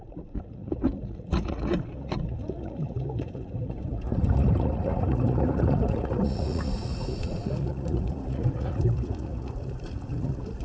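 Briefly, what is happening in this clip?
Scuba diver's regulator breathing, heard underwater.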